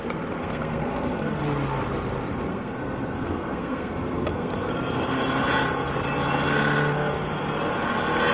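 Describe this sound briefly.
Fiat 500 Abarth's turbocharged 1.4-litre four-cylinder engine heard from inside the cabin under hard track driving, its pitch climbing through each gear and dropping at the shifts and lifts, several times over.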